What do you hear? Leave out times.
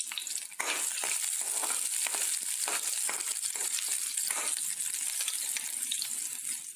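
Chopped onion and green chillies sizzling in hot oil in a kadhai, with a metal spatula scraping and stirring against the pan.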